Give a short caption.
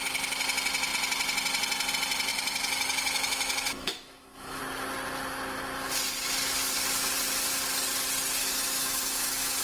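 Powermatic 3520 wood lathe running steadily while a round-nose scraper cuts the foot of a spinning walnut bowl.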